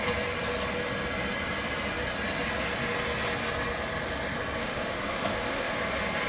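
Electric hoist motor on a ladder jack running steadily with a constant hum, lifting an air-conditioning condenser under load.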